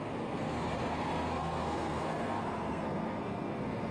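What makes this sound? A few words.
vehicle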